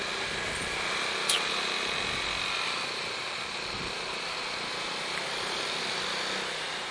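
Steady noise of slow motorcycle and car traffic, with a short, thin, squeaky vehicle horn about a second in, a horn likened to a shrew's squeak.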